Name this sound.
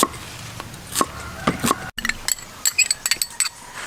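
knife chopping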